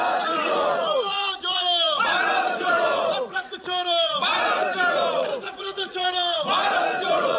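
A group of men chanting slogans in unison, fists raised: a run of loud shouted phrases, each about a second long, with short breaks between them.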